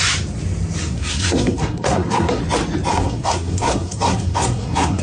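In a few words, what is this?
drawknife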